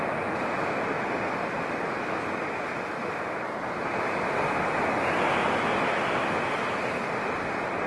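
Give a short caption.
Sea surf breaking and washing over a rocky shore below.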